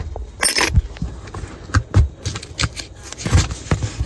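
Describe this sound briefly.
Cardboard being handled and bumped.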